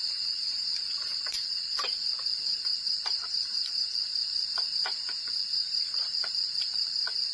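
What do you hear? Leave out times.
Crickets trilling at night, a steady high-pitched chirr with a fast pulse that runs on without pause.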